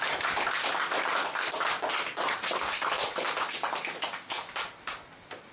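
Audience applauding: a dense patter of hand claps that starts a moment in and thins out near the end.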